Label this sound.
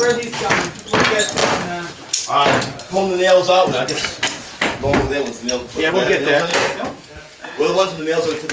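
hammer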